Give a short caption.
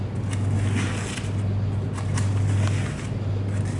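Bluefin tuna skin being peeled off the flesh by hand and blade: repeated short rasping, scraping and tearing sounds, over a low steady hum.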